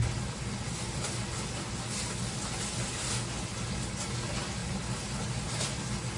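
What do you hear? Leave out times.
Rummaging through a low kitchen cupboard for a bag of rice: scattered knocks of items being moved and brief rustling.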